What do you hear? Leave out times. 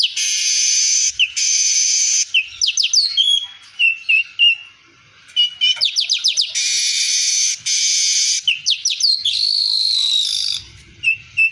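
Male streaked weaver singing: repeated phrases of rapid ticking runs, dense wheezy buzzes and short whistled glides, with short pauses between phrases.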